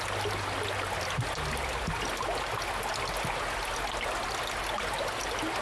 Sound of water, Small streams, Streams and Drop
Zoom H2n MS+XY
Puli Township, Nantou County, Taiwan, 28 April 2016, ~10:00